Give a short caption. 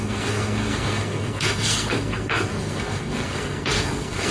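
A sheet of cardstock being folded and creased by hand with a bone folder on a wooden table.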